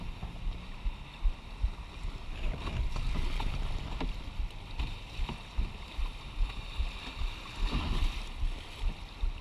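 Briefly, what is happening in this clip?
Whitewater rushing around a canoe running a rapid, with wind buffeting the microphone. A few sharp knocks on the canoe are scattered through it.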